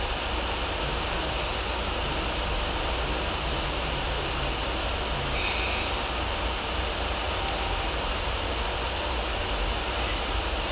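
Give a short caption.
Steady background hiss with a low hum and no distinct events: the room tone of a phone microphone in a quiet room.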